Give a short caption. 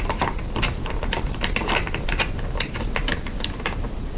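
Plastic toy screwdriver turning plastic screws in a toy take-apart truck, with irregular light clicks and rattles of plastic parts being handled. A few sharper clicks stand out.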